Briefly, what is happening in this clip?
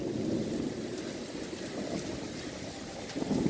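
Heavy rain falling steadily in a thunderstorm, with thunder rumbling several times.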